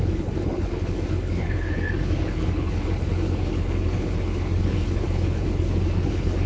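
Wind buffeting the microphone on an open ship's bridge wing: a loud, steady low rumble with no breaks.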